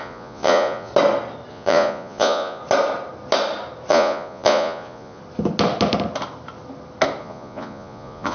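Hammer blows tapping a motorcycle's rear wheel axle through the swingarm and wheel. There are about nine sharp, metallic-ringing strikes at roughly two a second, then lighter clattering knocks and a few small taps near the end.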